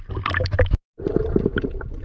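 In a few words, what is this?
water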